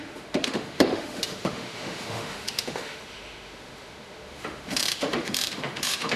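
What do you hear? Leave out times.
Socket ratchet wrench clicking in quick runs as engine-mount bolts are undone with a 14 mm socket.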